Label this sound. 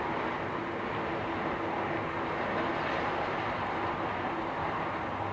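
traffic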